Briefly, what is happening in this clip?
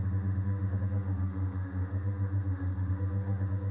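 Tricopter's electric motors and propellers humming steadily in flight, the pitch wavering slightly as the throttle shifts, heard up close from a camera mounted on the frame.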